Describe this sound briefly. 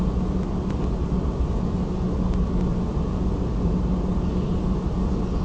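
Steady low background rumble with a hum, picked up by an open microphone.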